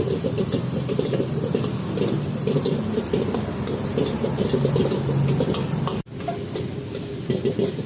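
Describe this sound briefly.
Metal ladle scraping and clanking against a large steel wok over a steady sizzle as minced meat and basil are stir-fried.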